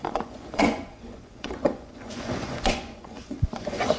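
Sharp clicks and small ticks as the LiDAR sensor pod of a Microdrones MD4-1000 is twisted clockwise into its twist-on mount. There are two loud clicks, about a second in and near three seconds in.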